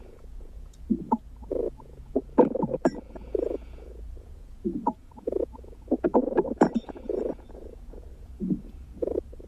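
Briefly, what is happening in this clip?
Soloed percussion group of a minimal tech house track playing: short, mostly dry percussion hits in an uneven rolling pattern, with the automated echo effects just starting to be heard on them.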